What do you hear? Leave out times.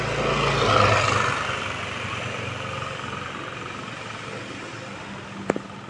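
A motor vehicle driving past on the street.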